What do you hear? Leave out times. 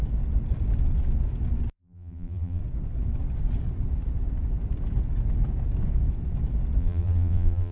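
Steady low rumble of a bus running along a winding hill road, heard from inside the cabin.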